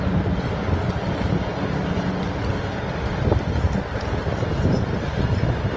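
Bucket-wheel excavator digging: the machine's steady running hum under irregular clattering and crunching as the wheel's buckets cut into the earth face, with one sharp knock midway.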